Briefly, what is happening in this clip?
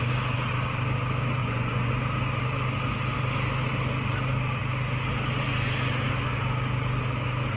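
Motorcycle engine running at a steady cruising speed: an even low drone with wind and road noise over it, no change in throttle.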